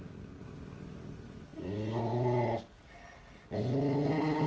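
A golden retriever growling at another dog in two long, low growls: one about two seconds in, and a second starting near the end.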